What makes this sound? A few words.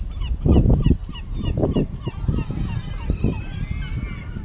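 outboard motor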